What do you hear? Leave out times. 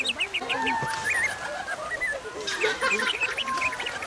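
A flock of many birds calling at once: a busy chorus of short chirps, whistles and gliding calls overlapping throughout.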